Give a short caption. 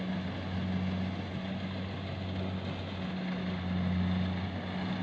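Rice combine harvester's engine running steadily as the machine moves through the paddy cutting and threshing rice.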